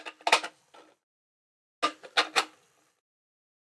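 Hard plastic 3D-printed dumbbell parts knocking and clicking together as they are handled, in two short clusters of clatter: one just after the start and another about two seconds in.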